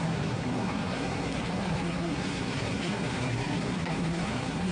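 Steady low motor hum, with a faint clink of metal tongs on the grill grate about four seconds in.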